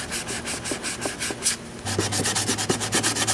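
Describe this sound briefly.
120-grit sandpaper on a hand sanding block, dry-sanding cured epoxy filler on a plastic tail light lens in rapid back-and-forth scraping strokes.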